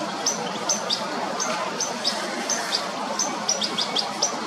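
Juvenile European goldfinch begging while being fed: short, high, downward-hooked calls repeated steadily about three times a second.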